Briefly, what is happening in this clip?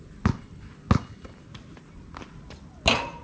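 Basketball bouncing on a concrete court.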